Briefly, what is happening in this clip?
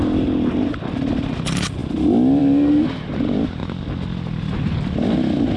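Off-road trail motorcycle engine revving hard, its pitch rising and falling again and again with the throttle, with a few sharp knocks.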